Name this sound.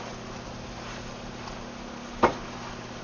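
wooden spoon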